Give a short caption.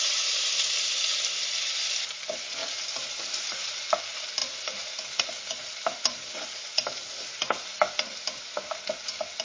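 Chopped onions hitting hot oil in a pot.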